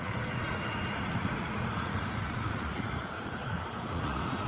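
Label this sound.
truck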